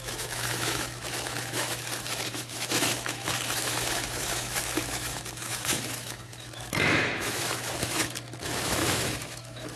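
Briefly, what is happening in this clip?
Thin plastic mailer bag crinkling and rustling as it is handled and opened.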